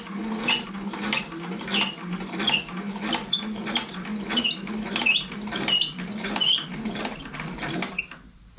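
Milling machine table being cranked along its leadscrew: a rhythmic mechanical squeak and tick repeating a little under twice a second, stopping shortly before the end. The table is traversing the clamped casting past a dial test indicator to check that its edge runs square.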